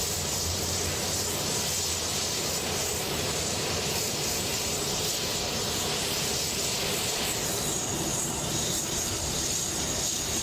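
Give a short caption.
Sikorsky S-97 Raider compound helicopter's turboshaft engine running on the ground as its coaxial rotors spin up: a steady turbine rush and whine.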